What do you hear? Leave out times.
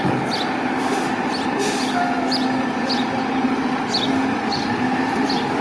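Diesel engine of a 2014 KME Severe Service pumper fire engine running as the truck pulls out of the firehouse.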